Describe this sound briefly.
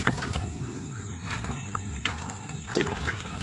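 Shallow water sloshing and splashing in irregular bursts as someone wades through it, over a steady low rumble.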